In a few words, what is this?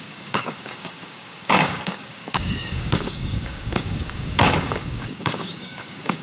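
basketball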